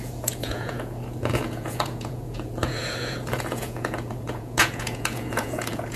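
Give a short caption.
Small plastic pieces of a miniature terrarium kit being handled and fitted together: irregular light clicks, taps and rustles, over a steady low hum.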